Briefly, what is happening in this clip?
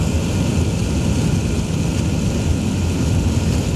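Steady cabin noise of an Airbus A380 taxiing with its engines running, heard from inside the passenger cabin.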